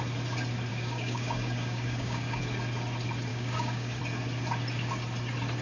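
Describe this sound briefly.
Reef aquarium running: a steady low hum from its circulation pump, with faint water trickle and scattered small drip-like ticks.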